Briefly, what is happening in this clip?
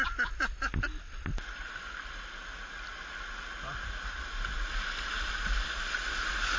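Rushing whitewater of a flooded river's rapids, a steady rush of water heard from a kayak.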